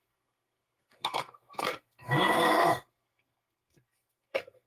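A person gasping for breath twice after chugging a drink, then letting out a loud, drawn-out groan about two seconds in, and a short breath near the end.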